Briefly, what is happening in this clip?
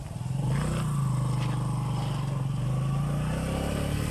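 Motor vehicle engine running while driving, its pitch rising and falling with speed.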